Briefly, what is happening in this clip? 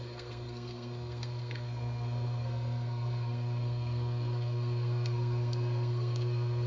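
Electric potter's wheel running with a steady motor hum, while wet hands slide over a large mound of clay as it spins.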